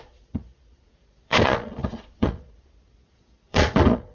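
A roll of tape being flipped and landing, knocking and clattering against a Rubik's cube and a wooden tabletop: a quick cluster of knocks about one and a half seconds in, a single knock after it, and another cluster of knocks near the end.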